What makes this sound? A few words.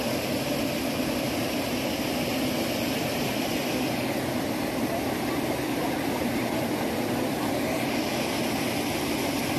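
waterfall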